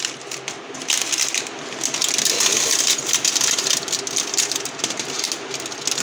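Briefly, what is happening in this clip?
Plastic Knorr instant-noodle packet crinkling and crackling in the hands as it is shaken over a bowl.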